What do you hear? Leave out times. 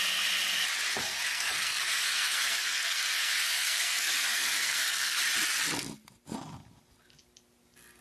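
HO scale model train running on its track: the small electric motor whirs steadily along with the wheel noise, with a few single clicks.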